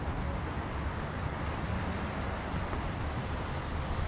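Wind buffeting the microphone, an uneven low rumble, over steady street traffic noise.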